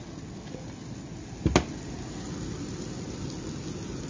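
A stick of butter melting and sizzling in a hot non-stick frying pan, a steady soft fizz. There is one sharp knock a little under two seconds in.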